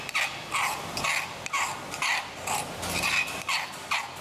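A metal spoon scraping crushed garlic across a stone mortar (cobek), in quick regular strokes about three a second.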